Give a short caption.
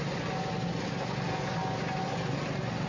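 Coconut-husk shredding machine running steadily, driven by a small petrol engine, shredding husk into fibre. It gives a continuous mechanical din with a steady whine over it.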